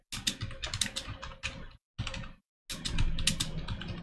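Typing on a computer keyboard: quick runs of keystrokes broken by a few short pauses, as a search phrase is typed in.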